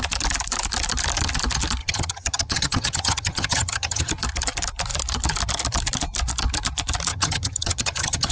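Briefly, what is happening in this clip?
Computer keyboard typing.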